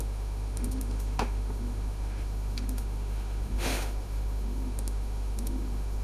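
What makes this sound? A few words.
computer mouse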